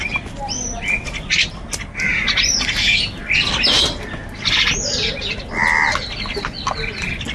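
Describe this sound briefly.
A flock of house crows calling over food, with harsh squawking caws broken up by short chirping and whistled calls from smaller birds, in irregular clusters.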